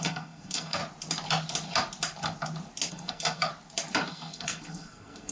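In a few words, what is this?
bicycle sprocket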